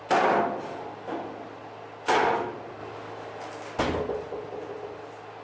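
Galvanized sheet-metal ductwork banged hard three times, about every two seconds, each bang followed by a short metallic ring as the duct section is worked loose.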